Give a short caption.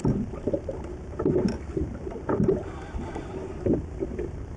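Small open motorboat at sea.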